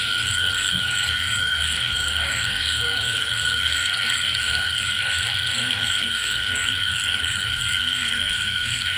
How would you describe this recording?
Variations of amphibian acoustic phenomena documented in Ghana. Specific species will be identified and documented off and onsite. Acoustic Ecologists are invited to join in this research. *This soundscape will keep memory of the place as biodiversity is rapidly diminishing due to human settlements. Recording format: Binaural. Date: 22.08.2021. Time: Between 8 and 9pm. Recording gear: Soundman OKM II with XLR Adapter into ZOOM F4.